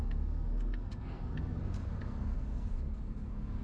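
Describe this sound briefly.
A Renault refuse truck's diesel engine and road noise heard from inside the cab while driving, the engine note rising and falling with speed.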